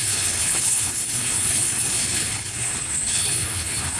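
Loaded coal hopper cars of a freight train rolling past at speed, a steady rumble of steel wheels on rail with faint high wheel squeal.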